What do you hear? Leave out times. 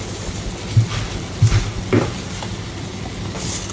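Scattered light clinks and knocks of metal kitchenware around a stainless pot of simmering broth.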